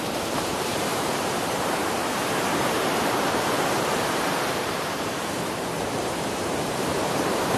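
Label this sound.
ocean waves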